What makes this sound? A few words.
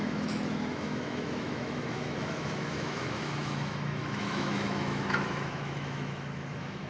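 engine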